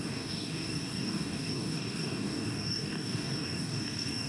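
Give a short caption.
Steady outdoor ambience: a constant low rumble with a continuous high, even insect drone over it.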